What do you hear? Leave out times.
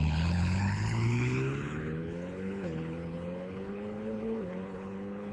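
McLaren supercar engines revving up and down hard during drifts and donuts, with tyres squealing. Several separate clips follow one another with abrupt cuts between them.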